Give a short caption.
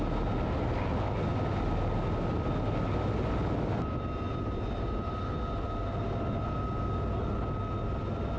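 UH-1Y Venom helicopter running: steady rotor and turbine noise with a thin high whine.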